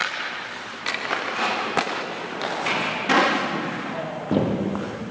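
A run of sharp knocks from hockey sticks and a puck, mixed with the hiss of skate blades scraping the ice as a goaltender moves and drops into a butterfly.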